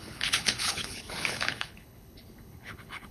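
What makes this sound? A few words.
paper handling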